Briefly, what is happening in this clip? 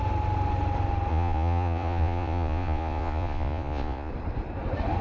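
Yamaha YBR125 motorcycle on the move, its single-cylinder four-stroke engine running steadily under a rider.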